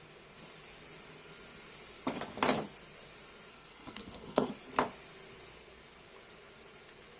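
Small metal clicks and taps from a pin punch working parts into the gas valve of a Dupont Minijet lighter. They come in two short clusters, one about two seconds in and another between four and five seconds, over a steady background hiss.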